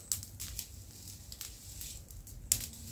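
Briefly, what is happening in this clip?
Dry grass and leaves crackling faintly, with scattered sharp crackles.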